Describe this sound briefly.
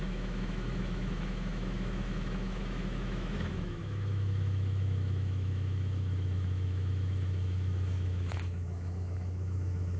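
A car engine idles steadily while warming up from a cold start.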